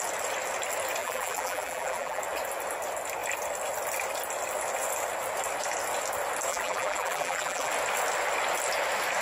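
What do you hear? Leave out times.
Stormy night: a steady rushing of wind and rain in the trees.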